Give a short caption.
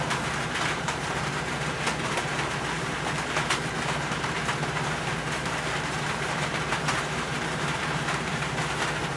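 Wood lathe spinning a cherry platter blank while a bowl gouge cuts into it, a steady loud cutting hiss over the lathe's running.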